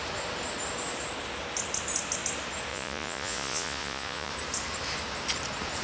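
Steady ambient background noise with a low rumble, and a few faint, short, high bird chirps about one and a half seconds in.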